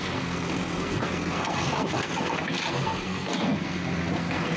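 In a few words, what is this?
backhoe loader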